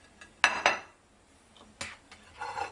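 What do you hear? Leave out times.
A few short clattering and scraping sounds of ceramic dishes: a plate knocking and scraping against a mixing bowl.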